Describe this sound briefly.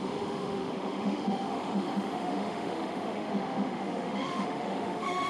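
JR West limited-express electric train moving slowly along the station platform.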